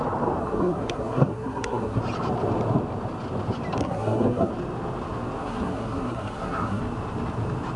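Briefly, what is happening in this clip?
Thunder from a close thunderstorm.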